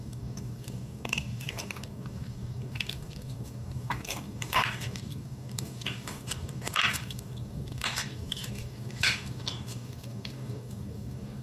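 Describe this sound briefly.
Slime sealed in soft plastic pouches being squeezed and handled.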